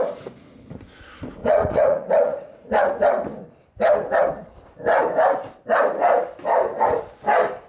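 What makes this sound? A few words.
dog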